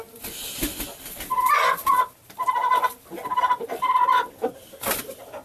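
Chicken clucking: a run of about five short, even calls from about one and a half to four and a half seconds in.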